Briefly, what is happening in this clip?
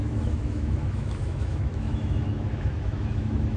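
A boat engine idling steadily: a low rumble with a constant hum over it.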